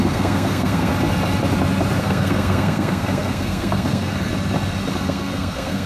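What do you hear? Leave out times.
Caterpillar 320D tracked excavator's diesel engine running steadily while the machine drives on its steel tracks, growing fainter as it moves away, with a couple of sharp metallic clanks.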